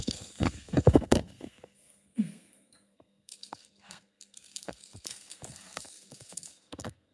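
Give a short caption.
A small plastic toy car clattering and rolling across a hard tiled floor as a kitten bats at it.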